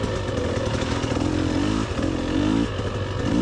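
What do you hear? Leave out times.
Dirt bike engine under way, its pitch repeatedly climbing and dropping back as the throttle is opened and rolled off.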